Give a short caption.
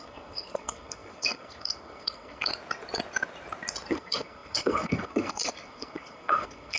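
Close-miked chewing of fried rice and fried fish: many small wet mouth clicks and smacks.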